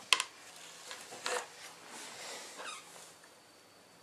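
Light handling of small hobby items: a sharp click about a third of a second in, then a few softer taps and rustles as a model lamp and paintbrush are handled.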